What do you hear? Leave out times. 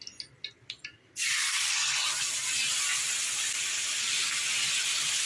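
Masala-coated pomfret slices going into hot oil on a griddle.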